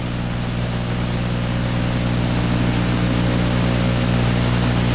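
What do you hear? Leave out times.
Engine of a heavy wheeled road machine working the shoulder, running at a steady speed with an even low drone that grows gradually louder.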